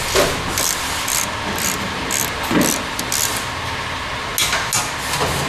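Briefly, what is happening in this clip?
Ratchet wrench working a bolt on a VW Golf GTI's front brake caliper: scattered scraping and light metallic clicks.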